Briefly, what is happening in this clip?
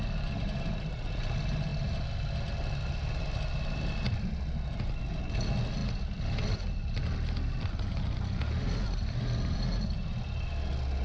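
Ural sidecar motorcycle's air-cooled flat-twin engine running steadily under way.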